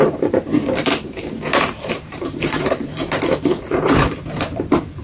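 Cardboard advent calendar door being pried and torn open and the packaging inside crinkled, a series of soft rustles and crackles with one louder crackle about four seconds in.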